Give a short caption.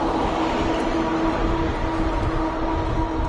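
Electric bike motor whining steadily at cruising speed, as a hum of several fixed tones, over wind rushing across the microphone and tyre and road noise.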